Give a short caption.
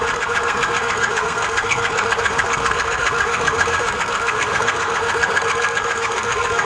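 Mini electric sewing machine running steadily under the foot pedal to wind thread onto a bobbin: a continuous motor whir with fast, even mechanical ticking.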